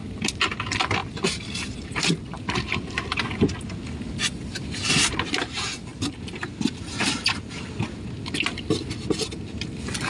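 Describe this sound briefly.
Freshly caught fish being handled by hand in a styrofoam cooler box and dropped into a plastic bucket: irregular wet slaps, clicks and rustles of fish against fish and against the box and bucket.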